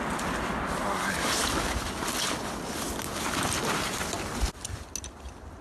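Footsteps on dry pine needles and twigs, about one step every two-thirds of a second, over a steady background hiss. Near the end the hiss drops away and a few light clicks follow from backpack straps and buckles being handled.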